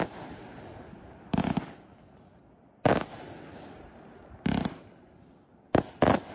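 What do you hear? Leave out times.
Aerial fireworks going off.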